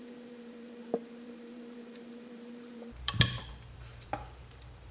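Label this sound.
screwdriver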